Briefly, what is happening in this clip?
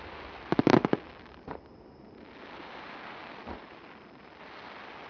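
Fireworks shells bursting.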